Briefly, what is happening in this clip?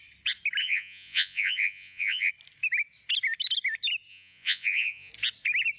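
Sooty-headed bulbul (kutilang) singing. Separate sharp calls come first.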